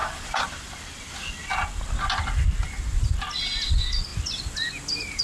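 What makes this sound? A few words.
bird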